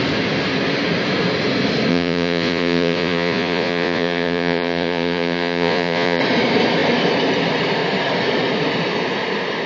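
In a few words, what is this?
passenger train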